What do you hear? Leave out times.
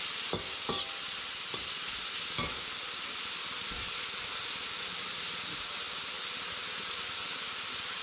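Pieces of meat frying in a large wok, sizzling steadily, stirred with a metal spatula, with a few sharp knocks of the spatula against the wok.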